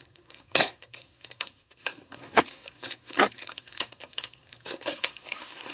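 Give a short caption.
Stiff clear plastic blister packaging being handled and pried open: irregular crinkles, cracks and snaps.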